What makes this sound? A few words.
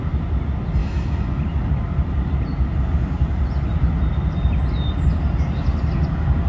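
crossing bell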